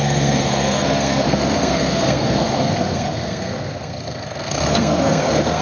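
Mahindra 585 DI tractor's diesel engine running hard while it pulls a fully loaded trolley through mud. It eases off about three and a half seconds in and revs back up about a second later.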